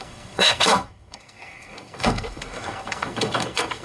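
Air-powered wrench firing two short bursts about a second in, spinning out a 14 mm water pump bolt. After that come a sharp clink and a run of light metallic clicks and taps as the socket and bolt are handled by hand.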